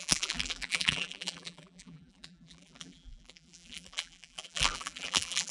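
Wrapper being peeled and torn off a Mini Brands capsule ball, crinkling in spells of quick crackles, with a quieter lull in the middle.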